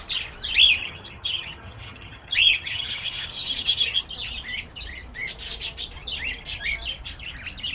Poznan, old zoo, Australian parrots
Poznan, Poland, 4 September 2010